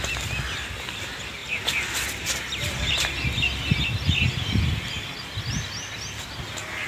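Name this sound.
bird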